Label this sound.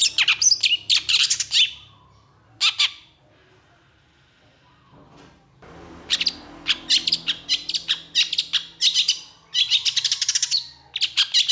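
shrike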